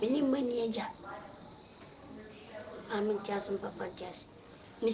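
Crickets trilling in one steady, unbroken high tone, with short stretches of talk over it.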